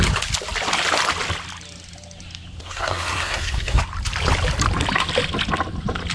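A hooked bass splashing and thrashing at the surface beside a kayak as it is reeled in and grabbed by hand, with water sloshing against the hull. The splashing comes in bursts, with a quieter lull about one and a half seconds in.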